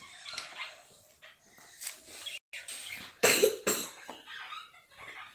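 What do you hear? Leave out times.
Paper sticker sheets and book pages rustling and crinkling as they are handled and stickers peeled off.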